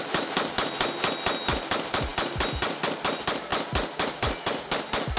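Zastava ZPAP85 AK pistol in 5.56 fired in a fast, even string of semi-automatic shots, about five or six a second, with the hits ringing off a steel silhouette target.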